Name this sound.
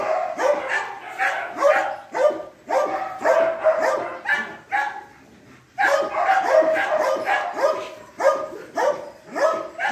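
dog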